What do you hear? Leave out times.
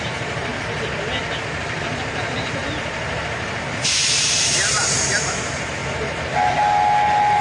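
Tractor-trailer engine idling.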